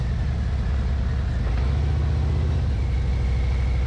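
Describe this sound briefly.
Harley-Davidson Road King's V-twin engine running steadily while the motorcycle is ridden.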